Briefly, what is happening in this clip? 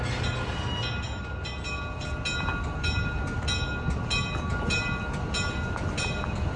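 A train running past with a heavy low rumble.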